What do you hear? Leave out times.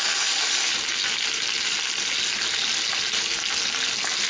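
Chicken breasts frying in bacon grease in a cast iron skillet.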